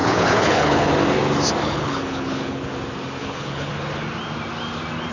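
Pickup truck driving past on the road: engine and tyre noise, loudest at the start and fading away over a few seconds.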